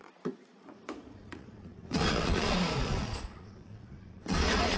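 Piaggio Zip scooter engine being started twice after a few light clicks: about two seconds in it fires and runs down within a second and a half, then near the end it starts again and keeps running. It has a jingling rattle at the moment of starting, which the owner places in the CVT block.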